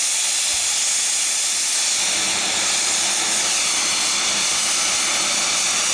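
Southern Railway N15 'King Arthur' class 4-6-0 steam locomotive 30777 blowing off steam in a loud, steady hiss, the sound of its boiler safety valves lifting at full pressure.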